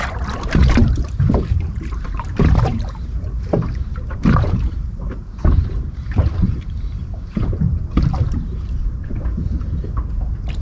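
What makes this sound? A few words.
waves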